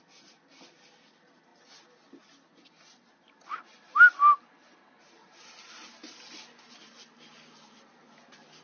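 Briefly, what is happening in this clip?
Golden retriever puppy playing with its toys.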